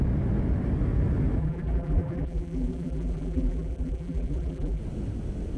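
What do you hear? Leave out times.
Yamaha R3's parallel-twin engine running at road speed through an Akrapovic carbon slip-on exhaust, a steady engine note.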